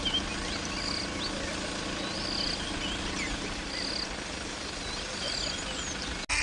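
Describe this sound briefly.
Birds calling around a river pool.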